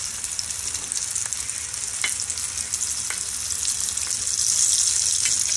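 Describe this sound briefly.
Chicken kabab patties frying in hot oil.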